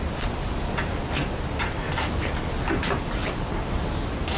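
Soldering iron tip being cleaned: a string of about ten irregular light clicks and short scrapes.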